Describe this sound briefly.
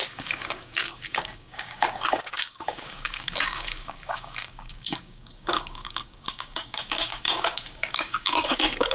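Close-miked wet chewing, crunching and biting of soy-sauce-marinated raw crab, with many small cracks and clicks as the shell and legs are bitten and sucked.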